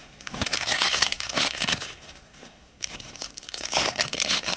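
Foil trading-card pack crinkling as hands handle it and tear it open along the top seam, in two spells of rustling with a brief lull about two and a half seconds in.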